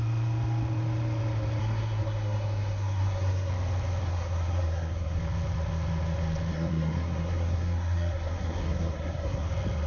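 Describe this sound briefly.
A vehicle engine running steadily while under way.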